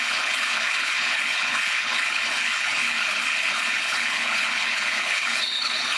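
Steady crowd din in a basketball hall, heard as a dense hiss on an old videotape recording. About five and a half seconds in, a short, high referee's whistle sounds, calling a foul on a shot.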